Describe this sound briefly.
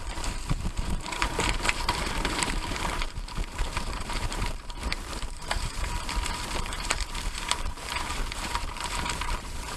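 Bicycle rolling over a gravel trail, heard through a bike-mounted camera: a steady rumble of tyres on loose gravel with rapid rattling knocks from the jolting, and wind buffeting the microphone.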